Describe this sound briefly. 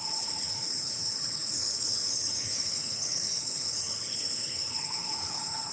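Steady, high-pitched chorus of forest insects, with bird calls over it.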